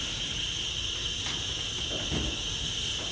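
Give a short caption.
Room tone during a pause in speech: a steady high-pitched hum over a low rumble, with a faint soft knock or two.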